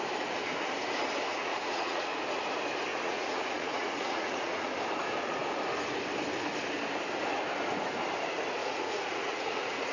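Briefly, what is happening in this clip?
Freight train of open coal wagons rolling past: steel wheels rumbling and clattering on the rails, with a thin squeal of wheel on rail.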